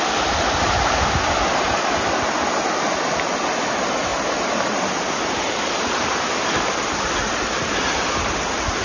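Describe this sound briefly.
River water rushing steadily, an even wash of flowing-water noise.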